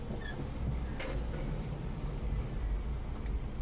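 Low, steady rumble of a 1999 Toyota RAV4's four-cylinder engine and running gear, heard from inside the cabin as the car pulls away from a drive-thru window.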